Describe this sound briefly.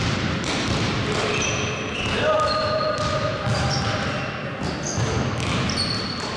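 Basketball bouncing and knocking on a sports-hall court during play, many times over, with brief high squeaks and indistinct players' voices ringing in the large hall.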